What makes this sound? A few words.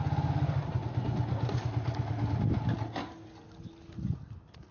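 motorcycle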